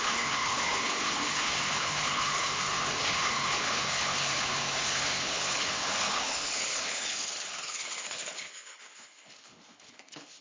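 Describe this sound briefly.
Jigsaw cutting through plywood, its motor running steadily with a buzzing, shifting whine.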